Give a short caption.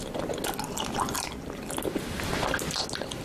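Close-up chewing of braised pig tail: a steady run of wet clicks and crackles from the mouth, with no pause.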